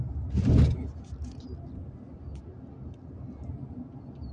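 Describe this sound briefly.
Car cabin road noise with the windows closed: a steady low rumble of tyres and engine while driving.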